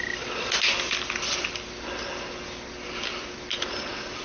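A few sharp light clicks and taps of small parts and tools being handled, the loudest about a second in and another near the end, over a faint steady hum.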